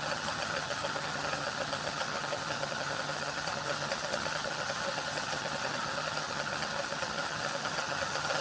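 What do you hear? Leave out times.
Yamaha XT500 single-cylinder four-stroke engine idling, faint.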